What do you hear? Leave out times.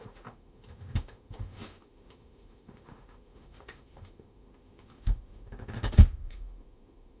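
Scattered small clicks, taps and rustling of hands rigging a trip wire at a front door, with a few duller knocks.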